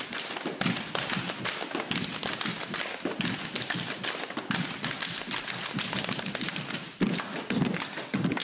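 Folk dancers' feet stamping and tapping on a hard floor during dance practice: a dense, quick run of taps and thuds from a line of dancers stepping together, with the loudest hits in the last two seconds.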